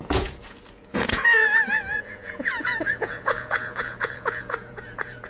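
A cat chattering at a bird through a window: a short warbling trill, then a quick run of clicks with little chirps, about four a second. Two sharp knocks come just before the trill.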